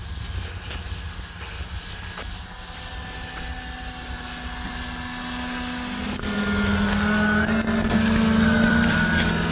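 Two electric Flex RV-8 60E model airplanes flying overhead together, their motors and propellers giving a steady hum at two slightly different pitches. The hum grows louder and peaks about seven and a half seconds in, over a low rumble.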